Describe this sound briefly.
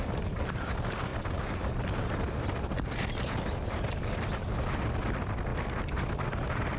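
Heavy wind buffeting the microphone of a sulky-mounted camera in a harness race at speed: a loud, steady low rumble with scattered sharp clicks and rattles.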